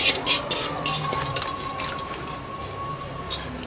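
Washed toor dal poured off a steel plate into water in an aluminium pressure cooker: a scatter of light clicks and plops that thins out after about a second and a half, then only a few faint ticks as the last grains are scraped off the plate.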